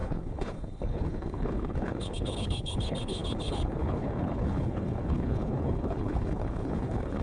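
Motorcycle running at road speed with wind rushing over the microphone. About one and a half seconds in, a high-pitched vehicle horn sounds once for under two seconds.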